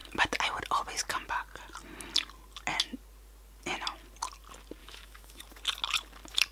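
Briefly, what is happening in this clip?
Close-miked chewing of Chupa Chups Tutti Frutti gum: many irregular wet mouth clicks and smacks.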